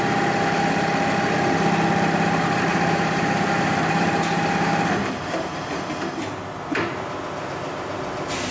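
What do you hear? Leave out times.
Heavy-duty programmable pattern sewing machine (Hightex 72600PLK) stitching thick polyester sling webbing.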